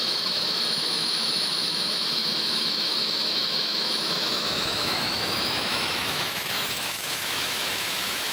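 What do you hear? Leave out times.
JETPOL GTM100 micro turbojet running on a test stand, first at a low setting with a steady high whine.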